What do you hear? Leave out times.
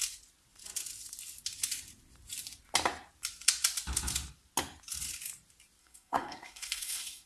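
Red onion being cut into chunks by hand over a stainless steel saucepan.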